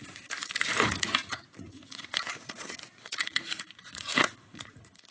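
A foil trading-card pack being torn open by hand. The wrapper tears and crinkles in several short, irregular rustles.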